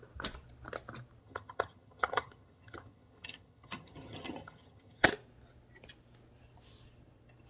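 Index plate of a 1925 AEG Mignon 4 index typewriter being worked loose by hand: scattered small clicks, knocks and scraping of its parts, with one sharp click about five seconds in, then fainter handling.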